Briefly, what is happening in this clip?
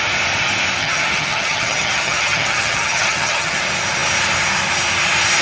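Twin General Electric TF34 turbofan engines of an A-10C Thunderbolt II running, a steady jet whine over a rush of air.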